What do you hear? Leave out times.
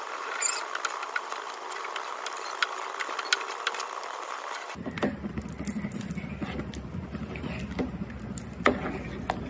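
Wooden spatula stirring thick porridge in an aluminium pot: scattered knocks and scrapes against the pot.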